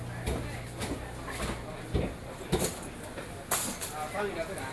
Ln., Sec., Jinshan S. Rd., Zhongzheng Dist., Taipei City - Traditional markets
Taipei City, Taiwan, 3 November 2012, ~08:00